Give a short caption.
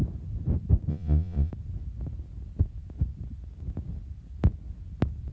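Blaupunkt and Schallen 16-inch oscillating pedestal fans running side by side, their airflow buffeting the microphone as an irregular low rumble and thumping.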